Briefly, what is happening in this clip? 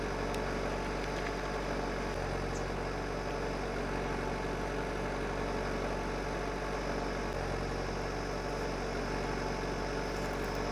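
Steady mechanical hum from the drive of a home-made miniature JCB backhoe as it loads gravel.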